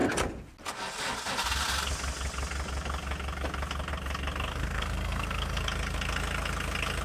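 A Volkswagen T3 camper van's sliding door is shut, then the engine is cranked and catches about one and a half seconds in, settling into a steady idle.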